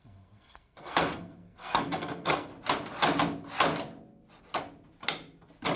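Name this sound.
handling noise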